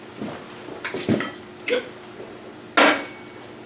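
Steel tools and sockets clinking while someone rummages through a parts tray, with a few light clicks and one sharp metallic clank about three seconds in that rings briefly.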